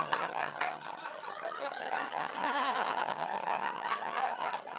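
Audience laughing and chuckling, with a few sharp claps or knocks near the start.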